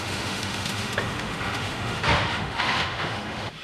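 Crumb-coated fish fillets sizzling in oil in a frying pan, with a spatula scraping the pan as they are lifted and turned, louder twice past the middle. The sizzle drops away near the end.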